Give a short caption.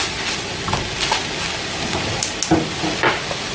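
Chopped chicken and Italian turkey sausage sizzling steadily in their unstrained fat in a nonstick frying pan, with a few sharp clicks and scrapes from a silicone spatula stirring the meat.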